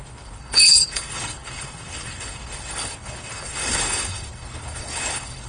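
Plastic bag wrapping rustling and crinkling as it is pulled off a propane torch and its hose, with one sharp, ringing clink about a second in.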